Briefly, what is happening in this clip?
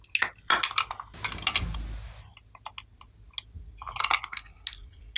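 Small plastic containers being handled, snapped open and tipped out by hand: irregular clicks and snaps of lids, with short rattles of glitter and beads falling into a clear tray.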